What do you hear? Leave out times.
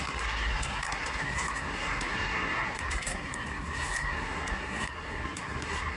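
Crab shells cracking and crunching as they are bitten and pulled apart by hand, scattered sharp clicks over a steady low rumble of outdoor background noise.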